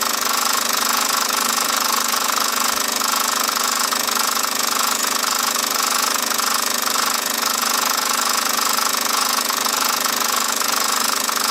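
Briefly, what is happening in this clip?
Film projector running steadily, its motor and film transport making an even mechanical whir and chatter with no change throughout.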